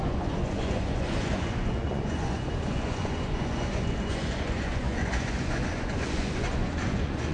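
Steady street noise from an electric scooter riding on wet city streets: wind buffeting the handlebar microphone, with tyre and traffic noise. A faint high whine is heard in the first half and stops about halfway.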